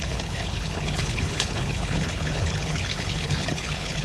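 Water running steadily from a tap, fairly faint, with a couple of light clicks about a second in.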